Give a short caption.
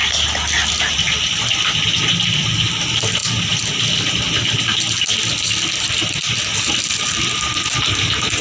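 Plastic parcel wrap and packing tape crinkling and crackling as fingers pick at and peel the tape, over a steady hiss.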